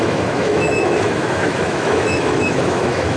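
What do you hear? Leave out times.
Freight train's container flat wagons rolling past: a steady rumble of steel wheels on rail, with a few brief faint high squeaks from the wheels.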